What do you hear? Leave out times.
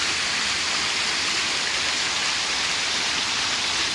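Shallow stream rushing in white water over fallen logs and stones: a steady, even rush of running water that grows gradually a little quieter.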